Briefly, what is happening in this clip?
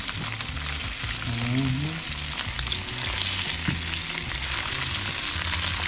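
Sheepshead fillets sizzling steadily in hot olive oil in a skillet.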